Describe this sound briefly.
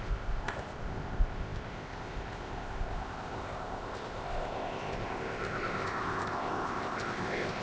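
Wind buffeting the microphone over road noise.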